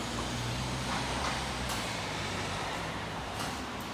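Room noise of a busy shop: a low hum that swells about half a second in and eases off near the three-second mark, with a few light clicks.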